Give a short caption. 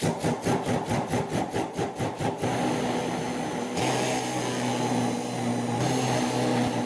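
Cordless drill boring holes through green bamboo stalks.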